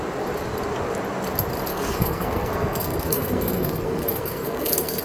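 Kai Ken dog chewing and crunching pieces of cooked wild boar leg, with a scatter of short crackles and clicks. Light metallic jingling comes from its collar and leash clip as it moves its head.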